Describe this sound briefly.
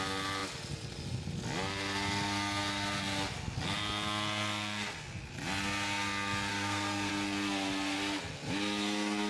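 Small 50cc two-stroke mini moto engine revving up and falling back again and again as it is ridden.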